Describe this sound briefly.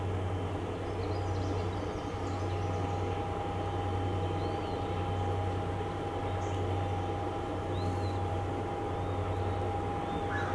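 Low, steady drone of a river towboat's diesel engines.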